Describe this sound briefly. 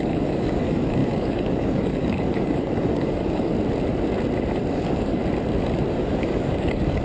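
Wind and road noise of an engineless soapbox racer rolling downhill at speed, picked up by a GoPro mounted on the car: a loud, steady rushing rumble.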